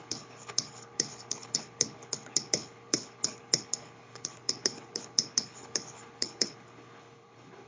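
A stylus tapping and clicking against a writing surface as words are handwritten: a run of sharp light clicks, about three to four a second, that stop about six and a half seconds in. A faint steady hum lies underneath.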